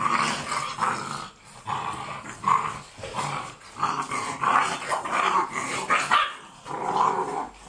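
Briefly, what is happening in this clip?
Six-week-old mastiff-type puppies growling, with some barks, as they play-fight.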